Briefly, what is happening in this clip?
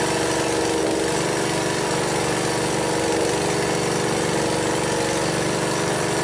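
Briggs & Stratton Intek 12.0 hp single-cylinder overhead-valve engine idling evenly on a freshly overhauled carburetor, very nicely.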